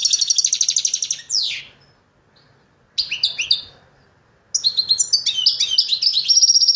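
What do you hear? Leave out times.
Caged finch singing: short chirps and brief phrases.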